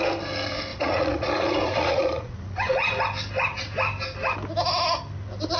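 Recorded animal calls played through a LeapFrog 100 Animals touch-book's small speaker as its lion and then elephant pictures are pressed. First comes a long rough roar-like call, then a quick series of short pitched calls about three a second, then a couple of short bursts near the end.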